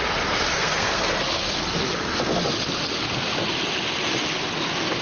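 Rushing water of a rain-swollen stream pouring over a small fall, a loud steady rush.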